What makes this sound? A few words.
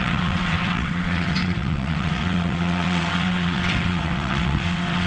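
forage harvester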